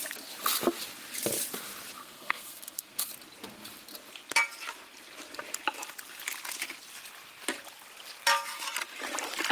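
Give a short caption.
Long-handled metal ladle stirring rice into boiling chicken broth in a large metal cooking pot, scraping and clinking against the pot wall with repeated short knocks while the liquid sloshes and bubbles. It is the stage of a biryani where the soaked rice goes into the boiling broth.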